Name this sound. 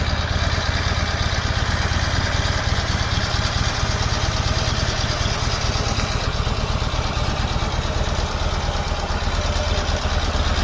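motorcycle engine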